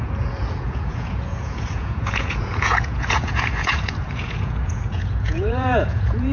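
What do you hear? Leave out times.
A disc golf drive thrown from a concrete tee pad.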